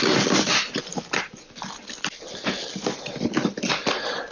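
Black plastic toolbox lid being handled and pressed shut: a burst of crunching plastic clicks and creaks at the start, then scattered clicks and scrapes.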